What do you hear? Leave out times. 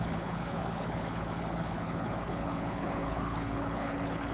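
Sonalika Tiger DI 65 4x4 tractor's common-rail diesel engine running.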